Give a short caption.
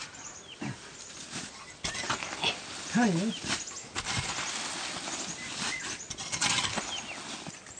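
Wet cow dung and leaf-litter bedding being scraped up and flung out of a cowshed, heard as irregular rustling, scraping bursts with short pauses between.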